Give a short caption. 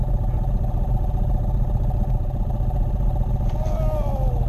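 Boat's outboard motor running steadily at low speed.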